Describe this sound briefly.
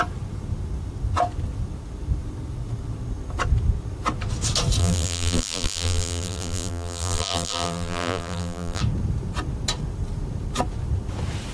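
Steel tape measure being handled along a wooden rafter: scattered light clicks and taps.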